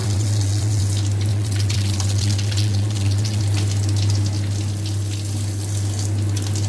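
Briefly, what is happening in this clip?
Kitchen tap running steadily into a stainless steel sink as peeled shrimp are rinsed under the stream by gloved hands, with a steady low hum underneath.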